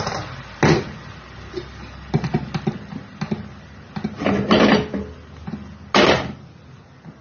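Non-stick frying pan clattering on a gas stove as it is handled, with two loud clanks, one about half a second in and one about five and a half seconds in, and a burst of lighter clatter just before the second.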